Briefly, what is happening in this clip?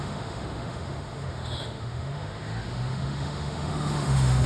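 Vehicle engines labouring as cars and a small truck push through deep floodwater, their pitch rising and falling, over a steady rush of flowing, churning water.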